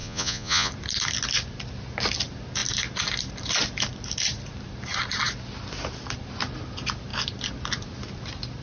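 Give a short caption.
Thin polka-dot paper being torn by hand into small pieces and handled on a book page: faint, scattered paper rustles and small tearing sounds.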